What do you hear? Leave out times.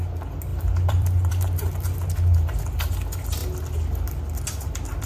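Three-week-old American bully puppy licking and smacking at food on a man's fingertips: irregular small wet clicks, over a low steady hum.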